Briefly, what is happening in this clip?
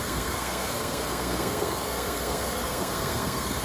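Wood-Mizer LT40 sawmill's engine running steadily, without a cut being made.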